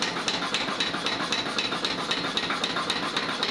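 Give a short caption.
Mechanical power hammer pounding a red-hot iron bar on its die in rapid, even blows, with a few short pauses.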